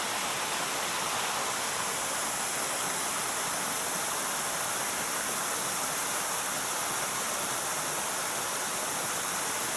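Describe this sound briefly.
Steady rushing noise.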